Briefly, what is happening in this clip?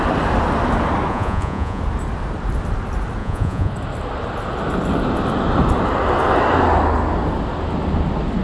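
Road traffic on a city avenue: cars swell past several times over a steady low rumble of road noise.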